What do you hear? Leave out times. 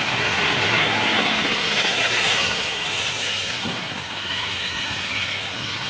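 Road traffic on a town street, vehicles passing one after another in swells of tyre and engine noise.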